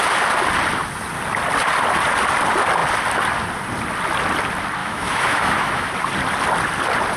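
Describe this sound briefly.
Small waves gently breaking and lapping on a sandy beach, close to the microphone.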